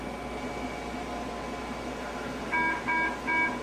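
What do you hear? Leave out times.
SWIFT microwave wart-treatment machine beeping as its handpiece is held on a plantar wart.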